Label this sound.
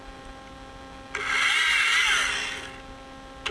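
chainsaw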